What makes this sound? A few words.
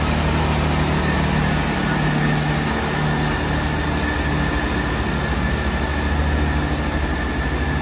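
diesel train engine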